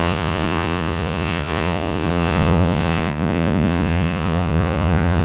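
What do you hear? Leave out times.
Jet airliner engines running loud on the runway, in several clips cut together.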